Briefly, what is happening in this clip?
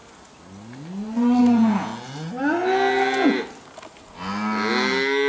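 Black Angus cattle mooing.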